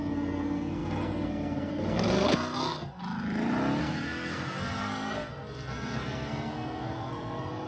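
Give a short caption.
Cars doing burnouts and donuts.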